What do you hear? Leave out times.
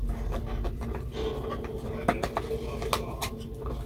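Soft clicks, taps and rustles of a stack of paper business cards being handled and shuffled in a small cardboard box.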